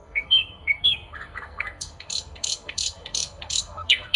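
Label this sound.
nightingale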